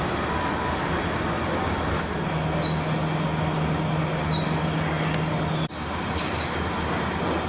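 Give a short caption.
Birds calling outdoors.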